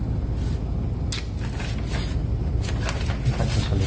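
A steady low hum under a run of short rustling and clicking handling noises, which start about a second in and come thicker near the end.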